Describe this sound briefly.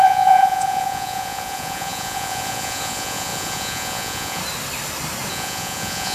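Steam whistle of a Ty2 steam locomotive.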